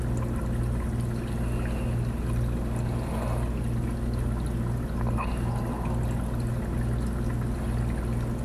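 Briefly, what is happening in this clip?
Reef aquarium running.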